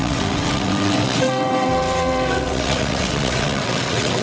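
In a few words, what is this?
freight train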